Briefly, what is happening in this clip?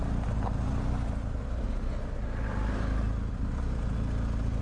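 BMW R1250 GS boxer-twin engine running steadily while riding, with wind and tyre noise over it.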